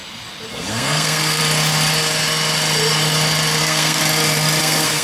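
Two-stroke chainsaw revved up from low about half a second in, held steady at high revs for about four seconds, then let off near the end.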